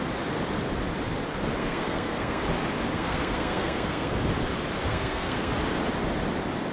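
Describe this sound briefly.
Sea surf washing onto a sandy beach, with wind buffeting the microphone.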